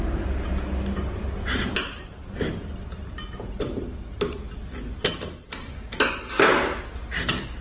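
Screwdriver and steel snap ring clicking and scraping against a 4L80E overdrive clutch housing as the stubborn ring is worked into its groove by hand. A string of sharp metallic clicks starts about one and a half seconds in, with a longer scrape near the end.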